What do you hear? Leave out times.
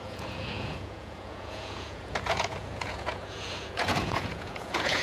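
Steady background hum of a shop.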